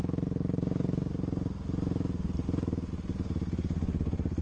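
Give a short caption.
Off-road vehicle engine running steadily while riding a dirt trail.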